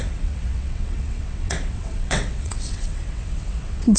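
Light taps of a hand or stylus on an interactive smartboard's touchscreen while picking pen colours from its on-screen palette: four short clicks, one at the start, two a little past halfway, and a fainter one just after.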